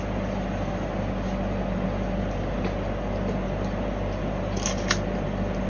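Steady low background hum with no typing, broken about four and a half seconds in by a brief cluster of three or four sharp clicks.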